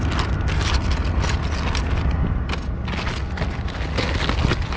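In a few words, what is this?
plastic bag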